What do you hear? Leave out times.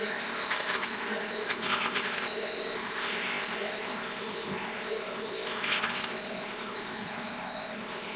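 Bissell PowerForce Compact upright vacuum running on carpet with a steady motor drone and a high whine, sucking up a pile of crunchy debris. Irregular sharp crunches and rattles come through as pieces hit the brush roll and fly up into the bin.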